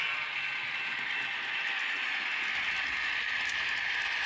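N scale Rapido BC Rail C40-8M model diesel locomotive and its train running along the track, a steady mechanical whirring and rattling of the small drive and wheels that grows louder near the end as the locomotive comes close.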